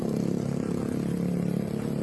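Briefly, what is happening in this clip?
Motorcycle and car engines running on the road, a steady, dense traffic noise.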